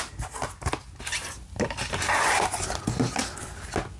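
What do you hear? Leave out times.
Plastic Blu-ray case and disc being handled: a string of clicks and snaps as the disc is pressed home and the case is closed.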